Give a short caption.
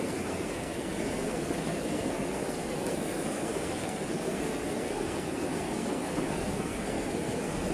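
Rapid current of a shallow river rushing steadily.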